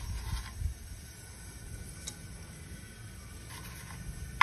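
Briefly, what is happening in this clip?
Kitchen utensils clinking and knocking against a metal pot and containers, a handful of separate sharp clinks.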